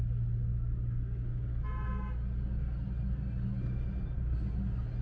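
Steady low drone of a car's engine and road noise, with one short vehicle horn toot about two seconds in.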